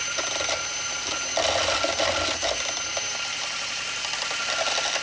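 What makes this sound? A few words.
hand mixer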